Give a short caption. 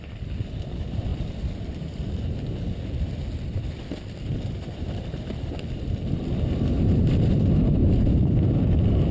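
A mountain bike descending a forest trail, heard from a camera on the rider: a low rushing of wind on the microphone mixed with tyres rolling over gravel and dry leaves.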